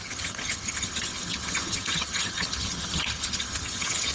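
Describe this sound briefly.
Small plastic clicks and rustles of a radiator pressure tester adapter being handled and threaded onto the radiator filler neck by gloved hands.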